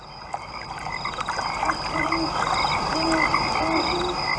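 Nature sound bed of many animal calls: short, repeated pitched calls over a steady high trill, growing louder over the first two seconds.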